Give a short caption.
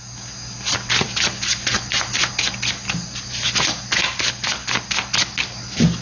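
Tarot cards being shuffled by hand.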